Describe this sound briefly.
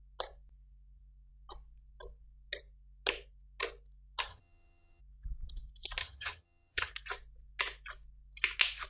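Homemade slime being pressed and poked by hand.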